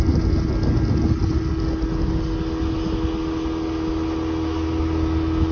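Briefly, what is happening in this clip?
A motorboat under way: the boat motor's steady hum rides over a loud, rough low rumble.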